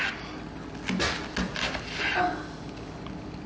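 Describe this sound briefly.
Chef's knife slicing a halved onion, making lengthwise cuts that stop short of the root end. Each stroke ends in a sharp knock on the cutting board, about eight at an uneven pace.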